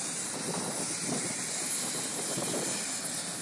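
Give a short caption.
Light helicopter with a two-blade main rotor lifting off and hovering low, its rotor and engine running loud and close with a thin high whine over the rotor noise.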